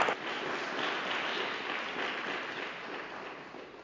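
Audience applauding. The sharp, distinct claps stop about a third of a second in, leaving an even, softer spread of clapping that slowly dies down.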